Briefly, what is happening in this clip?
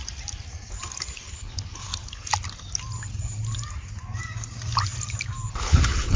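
Water sloshing and splashing in a steel bowl as hands scrub raw blue crabs, with small clicks of shell knocking on shell and on the bowl.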